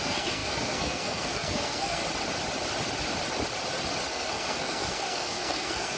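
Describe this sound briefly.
A large waterfall in monsoon flood, a wide sheet of water plunging into its pool with a steady rushing roar.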